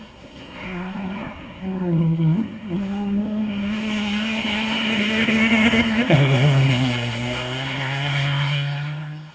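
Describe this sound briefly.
Turbodiesel rally-raid off-road racer driving hard on dirt and gravel, its engine pitch rising and falling with the throttle and gear changes, in several short takes that cut off abruptly.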